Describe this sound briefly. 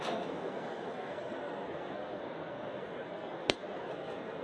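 Steady ballpark crowd murmur.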